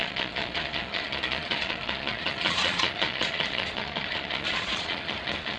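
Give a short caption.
Bamboo broom-stick making machine running: its electric motor drives belt-driven rubber rollers with a fast, steady rattle.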